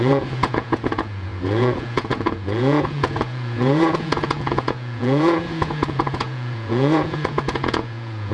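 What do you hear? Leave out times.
A Mercedes-AMG C43 estate's twin-turbo V6 exhaust revved in quick blips.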